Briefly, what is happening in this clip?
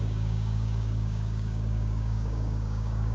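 Boat's outboard motor running at an even, steady speed while being broken in.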